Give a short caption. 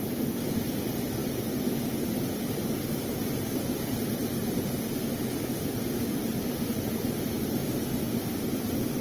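Steady roar of fast river water at high flow, pouring over a low weir in whitewater and rushing past.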